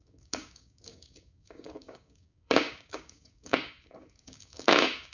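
Stiff plastic battery packaging crackling and tearing in a few sharp bursts as the batteries are worked free. The loudest burst comes near the end.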